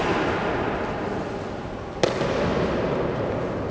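Honour guards' boots stamping twice on a stone floor in slow ceremonial march step, about two seconds apart, each stamp sharp and echoing in the hall.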